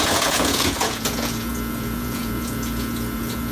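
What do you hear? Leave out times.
Scotsman ice machine in harvest.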